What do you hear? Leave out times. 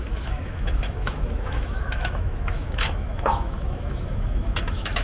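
Long metal ladle scraping and clinking against a huge metal pot while stirring a heap of cooked rice pulao.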